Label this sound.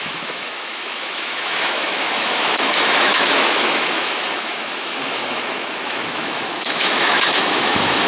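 typewriter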